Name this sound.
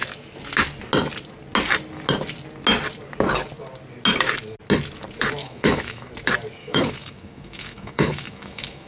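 fork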